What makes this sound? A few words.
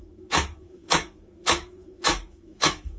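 metronome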